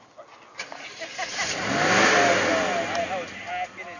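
Off-road 4x4 driving past close by on a dirt trail: the engine swells and rises in pitch, then falls away, with tyre and gravel noise loudest about two seconds in.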